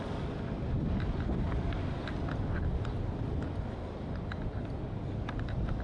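Outdoor street sound: a low rumble of passing traffic with wind buffeting the microphone, and scattered light clicks throughout.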